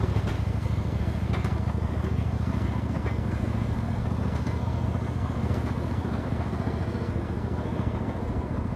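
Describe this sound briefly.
Miniature ride train running, heard from on board: a steady, low engine drone with a fast flutter.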